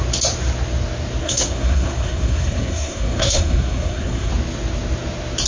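Four faint computer mouse clicks, spaced one to two seconds apart, over quiet room hum.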